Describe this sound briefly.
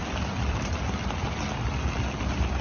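Steady noise of wind and rain on the microphone, with a heavy, unsteady low rumble under a constant hiss.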